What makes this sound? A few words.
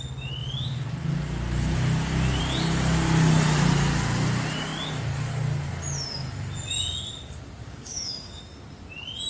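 bird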